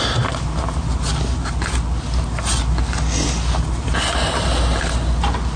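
Trading cards being flipped through by hand: soft, irregular flicks and rustles of card stock.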